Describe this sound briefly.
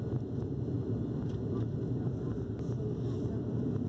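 Cabin noise of an ATR 72-600 climbing out after takeoff: the twin turboprop engines and propellers at climb power, a steady deep drone with an even hum that does not change in pitch.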